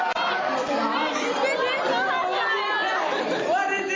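A group of people talking over one another in excited chatter, mixed with laughter.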